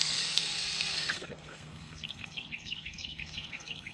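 Fishing line whirring off a reel's spool as a baited rig is cast out, lasting about a second and a half. Then a bird chirps over and over, a string of short falling notes.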